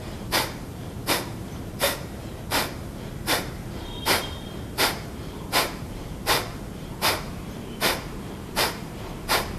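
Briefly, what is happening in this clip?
Kapalbhati breathing.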